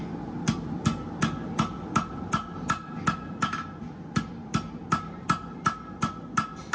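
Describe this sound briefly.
Farrier's hammer striking a red-hot steel horseshoe held in tongs on an anvil while forging it, over a steady hum.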